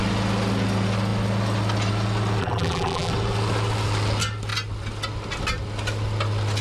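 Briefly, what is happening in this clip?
International Harvester 2+2 tractor's diesel engine running steadily under load as it pulls a tillage implement through the soil.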